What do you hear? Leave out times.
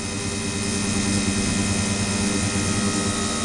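A 28 kHz, 300 W immersible ultrasonic cleaning transducer running in a plastic water tank: a steady hiss and buzz made of several steady tones, with a thin high whine above.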